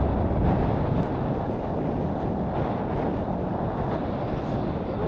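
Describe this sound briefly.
Strong wind buffeting the microphone of a head-mounted action camera: a loud, steady low rumble.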